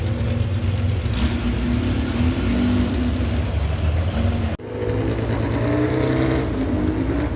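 Porsche race car engines running steadily, in two stretches split by an abrupt cut about four and a half seconds in.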